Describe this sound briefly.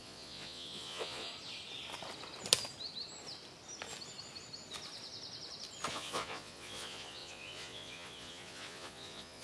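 Woodland birds singing.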